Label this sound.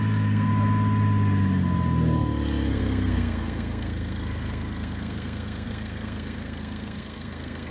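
car engine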